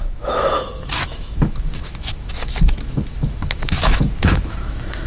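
Plastic snack packet of konjac strips being handled: irregular crinkles and clicks, with a couple of dull thumps.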